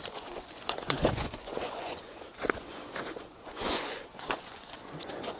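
Footsteps through dry fallen leaves and brush, with irregular crackles and clicks of twigs and branches.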